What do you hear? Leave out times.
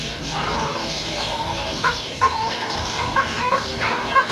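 Birds calling in an aviary.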